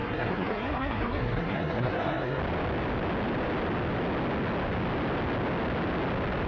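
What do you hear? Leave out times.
Steady, loud rush of wind over the onboard camera of an FPV model plane in flight: an even noise with no distinct motor tone or breaks.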